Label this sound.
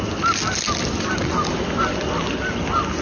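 geese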